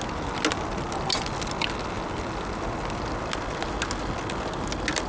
Soundscapes > Nature
The crackling of a frozen river. The crackling of ice.
crackling, frozen, ice, river